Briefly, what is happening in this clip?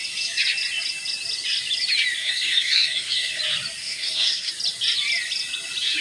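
Dawn chorus: many birds chirping and calling at once, high-pitched, with quick repeated trill notes coming back several times.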